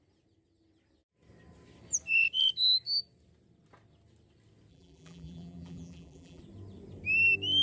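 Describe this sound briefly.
Hill blue flycatcher singing.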